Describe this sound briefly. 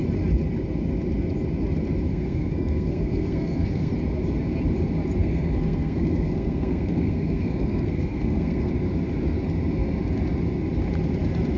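Steady low rumble heard inside the cabin of a Boeing 737 airliner taxiing onto the runway, with the jet engines at low taxi power and a faint steady whine over it.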